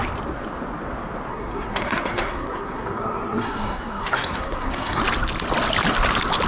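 Creek water running, with irregular splashes of a hooked trout thrashing at the surface and being drawn into a landing net, growing busier and louder in the second half.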